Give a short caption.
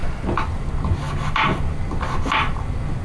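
Scattered clicks and knocks of kitchen work at a counter.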